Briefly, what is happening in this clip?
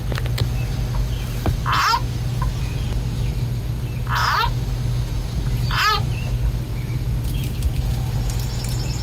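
An animal calling over and over.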